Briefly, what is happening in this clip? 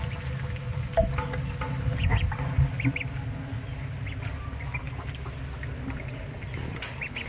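A group of ducklings peeping, with many short, high peeps scattered throughout and a few louder clusters.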